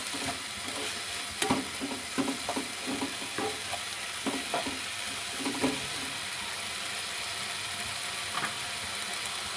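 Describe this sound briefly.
Minced chicken with onion and garlic sizzling in a nonstick frying pan while a spatula stirs and scrapes it, with many irregular knocks against the pan.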